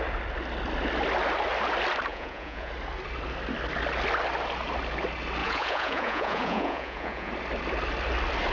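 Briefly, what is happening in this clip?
Sea surf.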